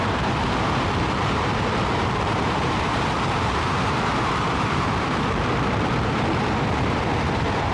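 Space Shuttle Main Engine firing on a test stand: the liquid-hydrogen/liquid-oxygen rocket exhaust makes a steady, even rushing noise that holds level without a break.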